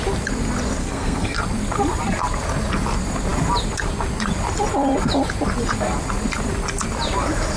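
Close-up eating sounds: wet chewing, lip smacks and fingers working rice and meat, heard as many small sharp clicks. A short low call comes about two-thirds of the way through and is the loudest sound.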